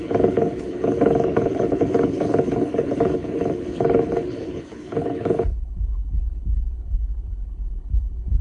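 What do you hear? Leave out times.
Steady churning rush of water and pump in a lure-testing water tank.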